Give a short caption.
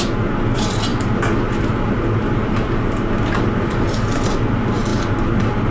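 Irregular scrapes, crackles and clicks of an electric hot glue gun and a plastic brush handle spreading hot glue thin over mesh drywall tape on the back of a carpet.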